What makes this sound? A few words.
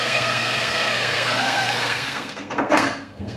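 cordless drill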